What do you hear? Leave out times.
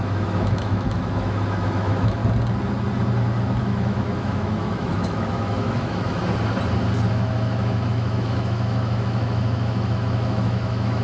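ČD class 854 diesel railcar running along the line, heard from the driver's cab.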